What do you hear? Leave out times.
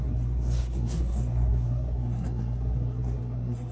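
Steady, scratchy strokes of a drawing or painting tool rubbing across the artwork's surface.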